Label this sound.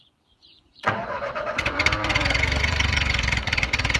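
tractor engine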